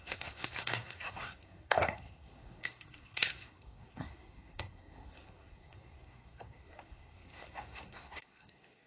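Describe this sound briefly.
A kitchen knife cutting up a whole raw chicken on a wooden cutting board.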